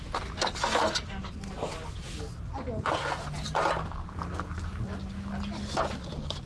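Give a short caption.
Plastic kitchenware being picked up and handled, a scatter of light clacks and knocks, over a steady low rumble and faint background voices.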